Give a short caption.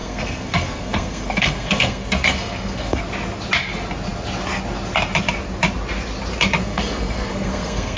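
Wooden spatula tapping and scraping on a thin metal pan as it breaks up raw minced meat: an irregular run of light clicks and knocks over a faint low hum.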